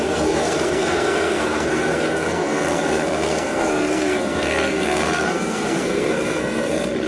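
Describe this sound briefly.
Several 500 cc kart cross buggy engines racing on a dirt track. The engine notes overlap and keep rising and falling in pitch as the drivers rev up and back off.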